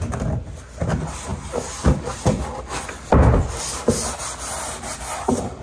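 Hands rubbing and pressing a vinyl plank onto a wooden stair riser to bond it with contact cement, with several knocks as it is pushed into place, the loudest about three seconds in.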